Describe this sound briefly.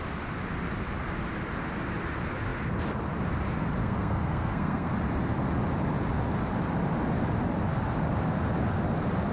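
A sport bike's four-cylinder engine at a drag strip start line idles.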